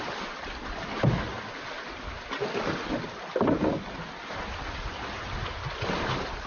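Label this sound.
water lapping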